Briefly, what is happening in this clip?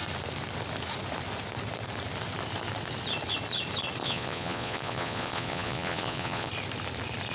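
Light rain falling, a steady soft patter with scattered drop ticks.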